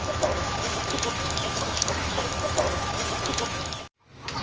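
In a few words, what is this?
chicken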